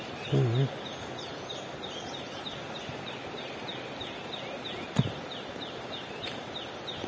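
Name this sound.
wildlife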